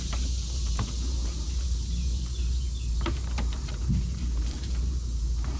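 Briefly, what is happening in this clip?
Scattered small plastic clicks and knocks of hands and a small pick working at the hose fittings of a windshield washer pump on its plastic fluid reservoir.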